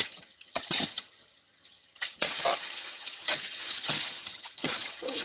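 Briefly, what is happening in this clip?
Oil palm frond stalks being hacked off with a long-handled pruning tool: irregular sharp chops and cracks, with rustling and crunching of dry fronds in between.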